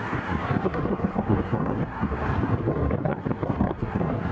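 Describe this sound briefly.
A freight train of hopper wagons rolling slowly along the yard tracks, a steady rumble of wheels on rail with wind buffeting the microphone.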